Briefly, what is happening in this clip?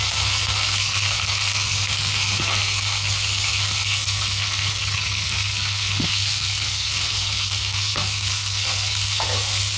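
Whole frogs frying in oil in a steel wok, a steady sizzle, with a few light clicks of the spatula against the pan.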